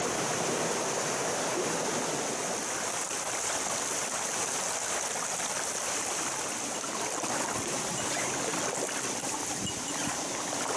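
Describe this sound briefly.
Shallow mountain stream running over stones, a steady wash of water.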